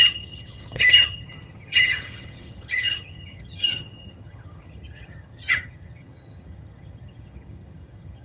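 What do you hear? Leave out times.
Grey francolin calling.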